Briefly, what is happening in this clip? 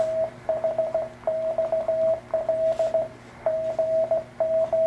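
Morse code (CW) from an amateur radio receiver: a single steady beep keyed on and off in a continuous run of dots and dashes over faint band hiss.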